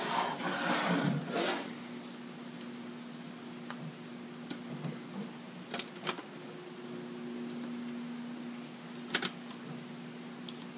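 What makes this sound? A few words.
LEGO bricks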